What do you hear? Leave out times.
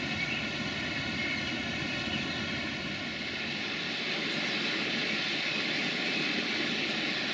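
Distant diesel railcar engine droning, swelling and fading in waves as the train approaches.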